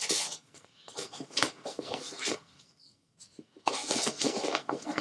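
A package being opened by hand: irregular bursts of tearing and crinkling packaging, with a short pause about three seconds in.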